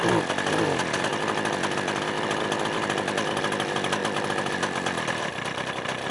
Sound effects > Other mechanisms, engines, machines
Poorly running hedge trimmer. Recorded with my phone.